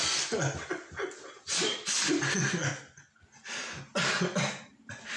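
A person coughing in several bursts.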